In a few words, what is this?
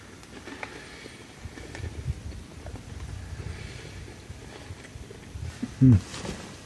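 snack bag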